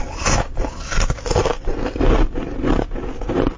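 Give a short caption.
Thin sheets of ice being bitten and chewed: a dense run of sharp crunching and crackling, one bite after another.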